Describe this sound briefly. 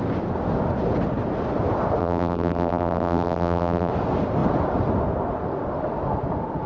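Strong wind buffeting the camera's microphone on an exposed summit.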